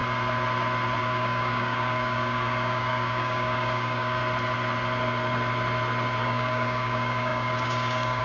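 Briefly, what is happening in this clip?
Drill press running steadily with a constant motor hum, drilling rivet holes through a metal bearing retainer for a Porsche 944 torque-tube carrier bearing.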